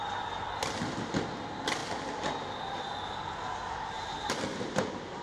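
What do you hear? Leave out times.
Police gunfire: about eight sharp shots, mostly in quick pairs, over a steady background din with a high drawn-out whine.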